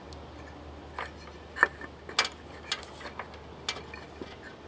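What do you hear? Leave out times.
Scattered small clicks and light knocks as an air conditioner's fan motor is handled and taken apart, its wiring and casing parts tapping and clicking about a dozen times at uneven intervals.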